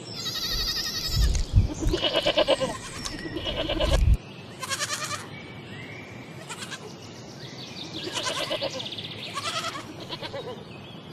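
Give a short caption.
A group of goats bleating again and again.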